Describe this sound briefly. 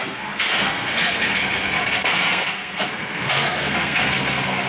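Backhoe loader's diesel engine running steadily under load, with repeated crashes and clattering of bricks and rubble as its arm knocks down a brick building.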